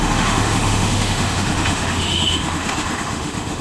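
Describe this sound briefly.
Engine-driven sugarcane juice crusher running steadily: its small engine drives the belt, flywheel and gear rollers while cane is fed through.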